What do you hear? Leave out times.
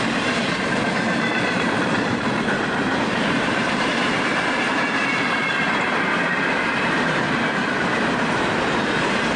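A freight train's locomotive air horn sounds a long chord.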